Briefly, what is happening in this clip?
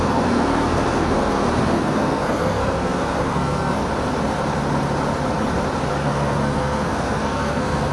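Diesel engines of articulated dump trucks running hard as one truck tries to pull a stuck one free.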